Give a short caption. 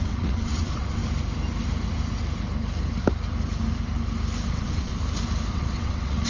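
Bus engine idling steadily, a low even hum.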